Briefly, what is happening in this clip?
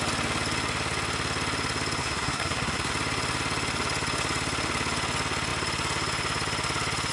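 Portable band sawmill's engine idling steadily.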